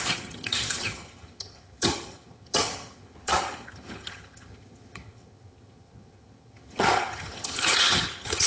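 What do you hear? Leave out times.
Hands squeezing and pressing a glossy slime, its trapped air popping and crackling in quick bursts of sharp clicks.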